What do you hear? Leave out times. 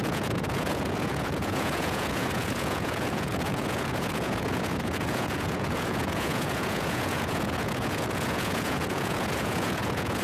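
A motorboat running steadily underway, with a loud, even rush of wind on the microphone.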